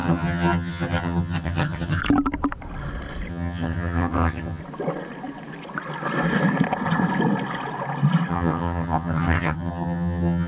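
Muffled underwater gurgling and sloshing of water heard through a submerged action camera. There are bursts of clicking bubbles in the first couple of seconds and again shortly before the end.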